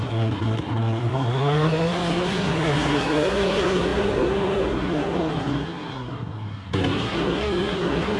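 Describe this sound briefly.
Mud drag trucks and buggies running hard down a mud pit, their engines revving up and rising in pitch under full throttle. The sound jumps abruptly between separate runs several times.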